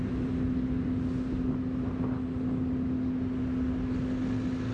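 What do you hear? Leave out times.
Outdoor city street ambience: indistinct voices and road traffic.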